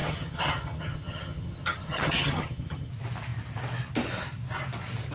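Dishes and utensils handled at a table: a few separate knocks and clatters, the sharpest near the end, over a steady low hum.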